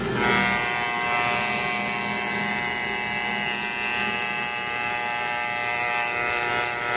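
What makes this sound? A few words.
hair clippers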